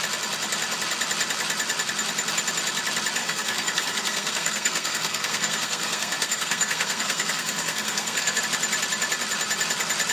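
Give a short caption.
Atlas lathe running and machining a steel fixture fed slowly by hand: a steady, loud mechanical drone with a fast, even chatter.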